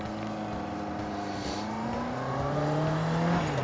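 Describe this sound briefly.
Honda CBR650F's inline-four engine pulling away and revving up, its pitch rising.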